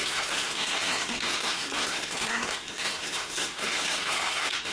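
Aluminum foil crinkling and crackling without a break as hands fold it over and press it down into a tight seal.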